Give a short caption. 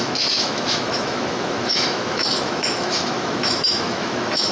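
A dog sniffing and mouthing at a cockroach on the floor: a dozen or so short, quiet clicks and ticks at irregular intervals.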